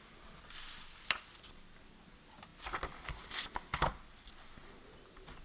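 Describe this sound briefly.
Paper pages of a small spiral-bound notepad being handled and flipped over the wire binding.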